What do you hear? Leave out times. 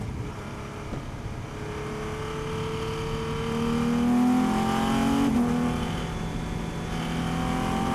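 In-car sound of a race prototype's engine at full throttle down a straight.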